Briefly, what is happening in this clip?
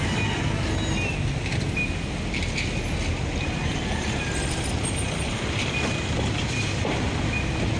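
Steady road traffic noise.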